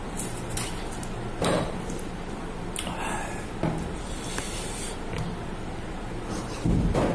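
Close-up eating sounds: a handful of sharp mouth smacks and light knocks of tableware, the strongest about a second in, then a louder slurp near the end from drinking out of a bowl.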